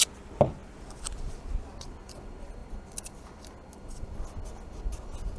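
Scattered light clicks and scrapes of hands working with masking tape and a marker on a plastic boat console panel, over a steady low rumble.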